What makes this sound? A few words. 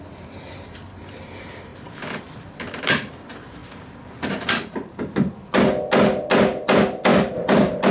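hammer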